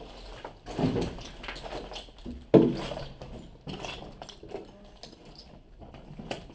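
Footsteps crunching and scuffing over rubble and broken debris on a concrete floor: irregular knocks and crunches, with one sharper knock about three seconds in.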